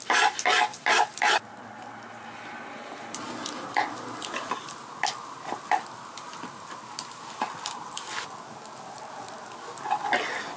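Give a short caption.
A metal cooking utensil clinking against a pan.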